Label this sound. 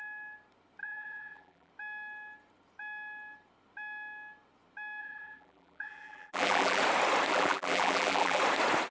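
river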